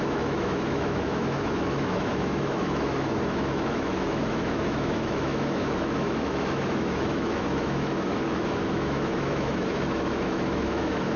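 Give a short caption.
The four Wright R-1820 Cyclone radial engines of a Boeing B-17G Flying Fortress droning steadily, heard from inside the fuselage, with a fast low throb from the propellers.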